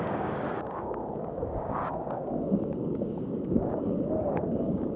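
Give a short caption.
Whitewater rapids rushing and churning around a kayak, heard close from a camera on the paddler, with short splashes.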